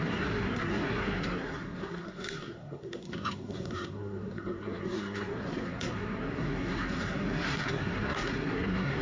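Scattered small clicks and taps of hard plastic parts and a screwdriver being handled as a hand mixer's plastic housing is worked on, over a steady low hum.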